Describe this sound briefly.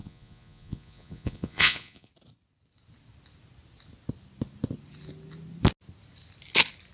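Shale stone handled by hand.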